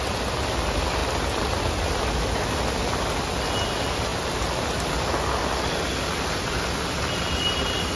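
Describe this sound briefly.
Heavy rain falling steadily on a city street, a continuous hiss of rain on wet road and pavement.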